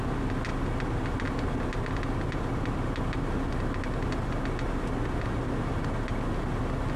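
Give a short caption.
A van's engine idling steadily, with irregular sharp clicks of keys being pressed hard, again and again, on a ferry check-in kiosk keypad.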